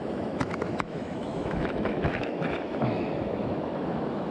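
Steady rush of river water over shallow rapids, with a few sharp plastic clicks in the first second as a clear plastic lure box is handled, then a run of lighter clicking and rattling about two seconds in.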